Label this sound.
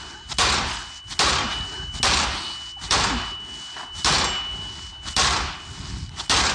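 sledgehammer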